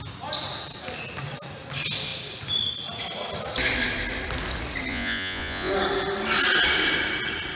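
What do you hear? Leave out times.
Basketball bouncing on a hardwood gym floor: repeated short bounces while it is dribbled, with voices echoing in a large gym.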